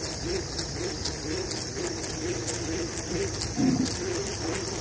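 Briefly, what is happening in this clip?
A dove cooing repeatedly and faintly over a steady, faint high-pitched drone.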